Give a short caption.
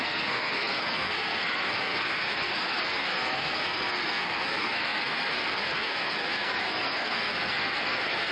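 Theatre audience applauding: dense, steady clapping that keeps up without a break.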